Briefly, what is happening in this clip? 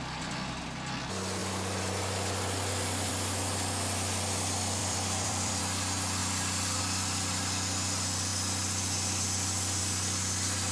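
Wood-Mizer portable bandsaw sawmill running and sawing eastern red cedar: a steady engine hum under a constant hiss, with sawdust blowing out of the discharge chute.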